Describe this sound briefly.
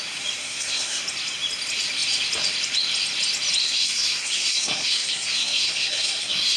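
A colony of weaver birds chattering.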